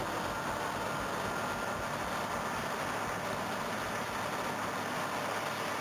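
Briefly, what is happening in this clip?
Claas Lexion 570 combine harvester running while cutting winter barley.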